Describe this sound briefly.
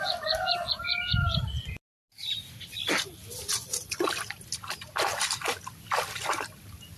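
Splashing and rustling as someone wades through shallow water among grass and water plants, picking by hand, with several sharp swishes and splashes in clusters.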